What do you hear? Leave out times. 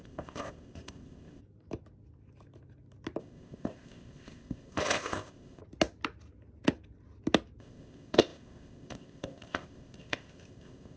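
Paper envelope being torn and crinkled open.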